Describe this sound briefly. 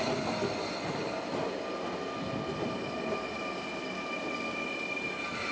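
Sotetsu 9000 series electric train rolling slowly past as it pulls in to stop at the platform, its running gear rumbling.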